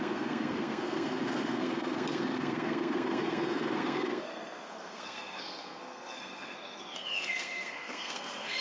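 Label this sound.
ambience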